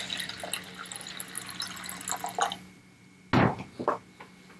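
Water poured from a plastic pitcher into a plastic measuring cup: a faint trickle and splash that tapers off after about two and a half seconds. Then a sharp knock and a lighter one just after.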